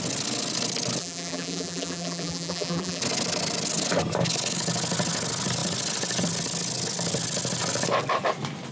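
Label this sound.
sandpaper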